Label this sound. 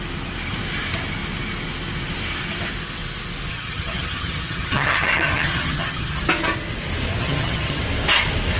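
steam locomotive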